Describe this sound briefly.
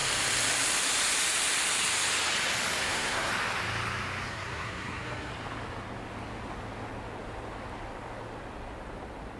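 Norfolk Southern double-stack container train rolling past at a distance: a steady rumble of wheels on rail.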